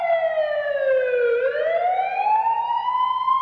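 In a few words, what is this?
siren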